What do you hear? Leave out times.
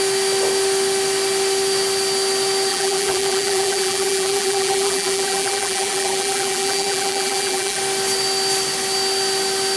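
Capspray HVLP turbine sprayer running with a steady high whine and a loud rush of air.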